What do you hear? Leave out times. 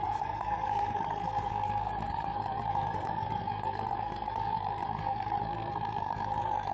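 Propane-fired Reil burner running on test fire.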